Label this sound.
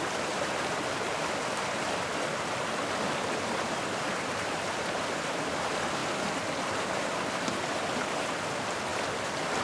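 stream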